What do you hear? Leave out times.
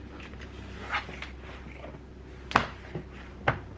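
A few short knocks and thumps of a person stepping out of slippers and moving about barefoot on a hardwood floor.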